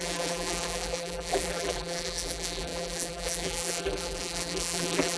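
Soft rustling of hammock fabric and clothing as a person settles to sleep, over a faint steady high insect note, with scattered small ticks and one sharp click about five seconds in.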